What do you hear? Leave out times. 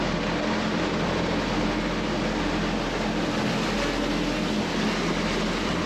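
Twin Honda four-stroke outboard motors running steadily as the catamaran cruises, a low even hum under the rush of the wake and wind.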